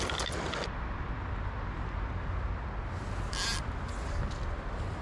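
Creek water running steadily over a shallow riffle, with a few short clicks in the first second and a brief hiss about three and a half seconds in.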